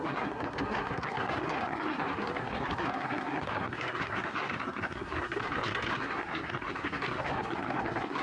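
Strong wind buffeting the microphone on a fast-moving passenger train, over the train's running noise.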